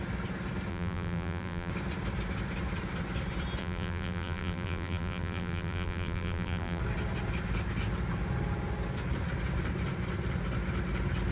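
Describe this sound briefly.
Mother dog panting steadily while nursing her newborn litter, over a constant low hum.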